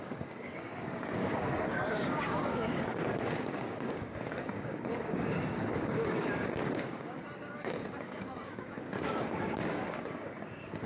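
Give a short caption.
Fireworks and firecrackers going off all around, many sharp bangs and cracks at irregular intervals.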